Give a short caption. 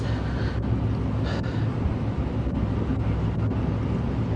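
Police car siren sweeping down in pitch, back up and holding.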